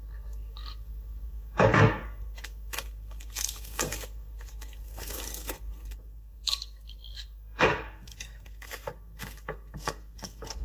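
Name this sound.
knife and toaster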